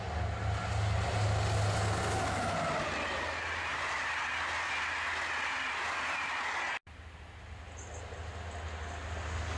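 SNCF CC 72100 diesel locomotive passing at speed with a train of coaches: a loud engine drone with a whine that shifts in pitch as it goes by, then the rushing and rail noise of the coaches. After an abrupt cut about seven seconds in, another locomotive-hauled train approaches and grows louder.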